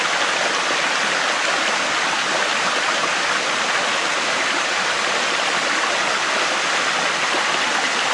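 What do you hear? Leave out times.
Shallow, clear upstream river rushing and splashing over boulders in a small cascade into a pool: a steady babble of running water.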